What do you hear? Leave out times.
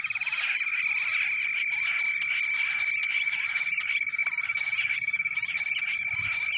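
Recorded quail calls played through a loudspeaker as a hunting lure: a fast, dense chatter of calls with a steady high whistle-like tone running through long stretches.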